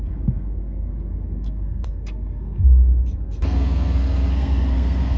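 Steady low road rumble inside a car's cabin while driving; about two and a half seconds in it swells loudly, and soon after gives way to a louder steady hum with hiss that drops away near the end.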